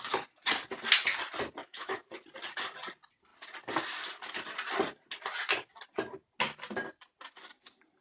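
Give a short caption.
Latex modelling balloons squeaking and rubbing against each other and against the hands as they are twisted and handled, in irregular bursts.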